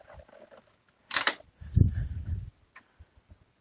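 Plastic handling noise from the grey input-tray cover of an HP Neverstop Laser MFP 1200w printer being pulled off: faint clicks, a sharp clack about one and a half seconds in, then a duller knock soon after.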